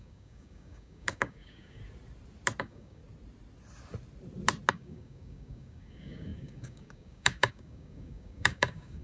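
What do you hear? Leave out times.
Buttons on a TopCNC TC55H CNC controller's keypad being pressed one at a time.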